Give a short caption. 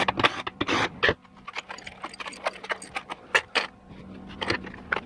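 Metal clinks, clicks and scrapes as bolts are taken out of a 4L60E transmission's aluminium valve body with a cordless driver.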